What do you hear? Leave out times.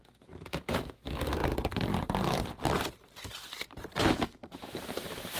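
Paper feed sacks crinkling and tearing as they are handled and emptied, with dry feed pouring into a plastic barrel.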